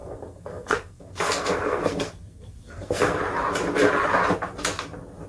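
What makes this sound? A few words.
cat scratching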